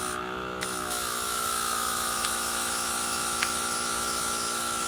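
Small airbrush compressor humming steadily. About a second in, the airbrush trigger opens and black paint sprays out with a steady hiss, with a couple of faint clicks.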